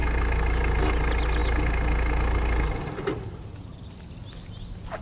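Citroën C15 van's engine idling steadily, then cutting off about three seconds in as it is switched off, followed by a single clunk.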